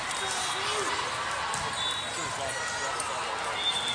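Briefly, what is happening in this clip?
Echoing din of a large indoor volleyball hall: steady chatter of spectators and players, with volleyballs being struck and bouncing several times and short high squeaks scattered throughout.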